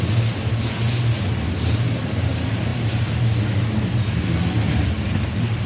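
Freight cars rolling past on the track: the steady rumble of steel wheels on rail as autorack and coal hopper cars go by.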